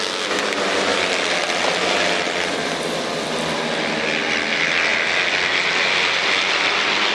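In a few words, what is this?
racing motorcycle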